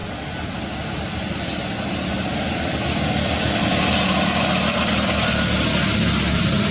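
An engine passing by, growing louder to its peak about four and a half seconds in and easing off near the end, with a low throb under a broad hiss.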